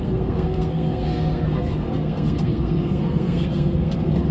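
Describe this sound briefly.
Airbus A320 cabin noise while taxiing, the engines running at taxi idle: a steady low rumble with a few faint steady whining tones above it.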